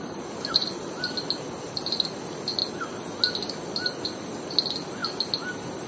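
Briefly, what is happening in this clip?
Tropical montane forest ambience.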